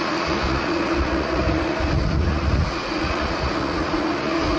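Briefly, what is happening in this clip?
Jet engines of a Boeing 737-800 airliner running steadily at taxi power, a continuous hum with steady whining tones. Gusts of strong wind buffet the microphone with uneven low rumbles throughout.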